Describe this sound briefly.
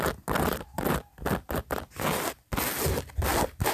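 Fingernails scratching, scraping and rubbing a fabric baseball cap and its beaded rhinestone appliqué, in quick, dry, irregular strokes close to the microphone.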